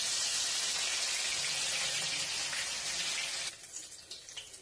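A piece of turmeric-coated rohu fish sizzling loudly in hot mustard oil in a kadhai, a test piece whose sizzle shows the oil is hot enough for frying. The hiss is dense and steady, then drops to a quieter crackle with scattered pops a little under four seconds in.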